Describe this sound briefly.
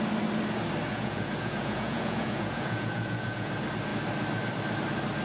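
A Land Rover Defender 90's 4.0-litre Rover V8 starts up and settles into a steady idle.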